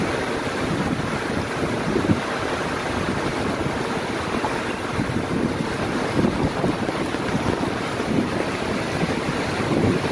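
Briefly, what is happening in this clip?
Heavy monsoon rain pouring down on a street, a dense steady hiss of rain on road and roofs.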